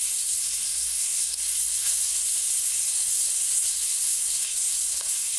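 Steady sizzle of pre-boiled chicken pieces frying in oil in a non-stick kadai, being browned. A few faint ticks sound over the sizzle.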